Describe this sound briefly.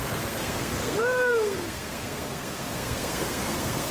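Steady rush of a fast mountain river and waterfall.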